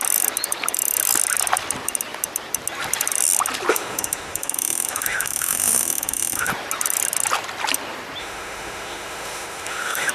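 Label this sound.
water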